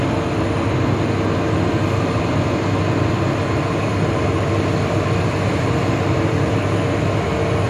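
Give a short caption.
Vehicle engine and tyre noise heard from inside the cab while driving on a snow-covered road: a steady low rumble with a constant whine over it.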